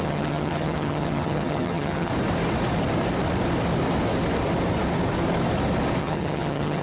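Steady drone of a Just Aircraft SuperSTOL XL's engine and propeller in level flight, heard from inside the cockpit.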